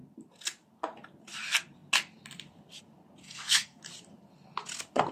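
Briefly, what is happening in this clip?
Knife cutting a fresh, unpeeled zucchini held in the hand: an irregular run of short crisp cuts.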